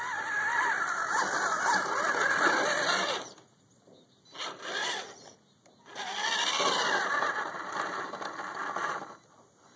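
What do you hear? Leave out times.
Axial SCX10 RC crawler's electric motor and gear drivetrain whining under throttle in bursts, its pitch rising and falling.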